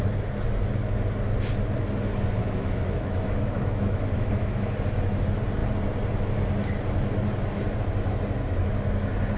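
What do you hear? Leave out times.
Colored pencil scratching on paper as blue is shaded in, faint against a steady low hum.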